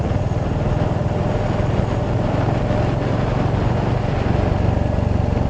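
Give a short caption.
Royal Enfield Hunter 350's single-cylinder engine running steadily under way on the road.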